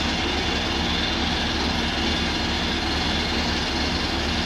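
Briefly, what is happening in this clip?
Truck-mounted water-well drilling rig running steadily, its engine powering the rotary drill while it bores down into sand.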